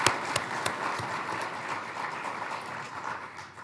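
Audience applauding, a steady patter of many hands clapping that dies away toward the end.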